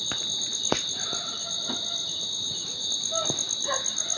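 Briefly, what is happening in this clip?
Insects trilling steadily.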